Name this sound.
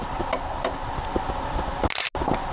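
breathing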